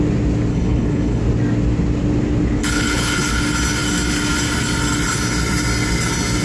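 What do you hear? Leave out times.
A standing train and underground platform give a steady low rumble with a hum.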